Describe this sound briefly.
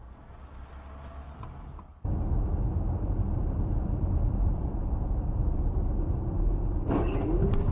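Steady low rumble of a car driving, as a dashcam hears it from inside the cabin.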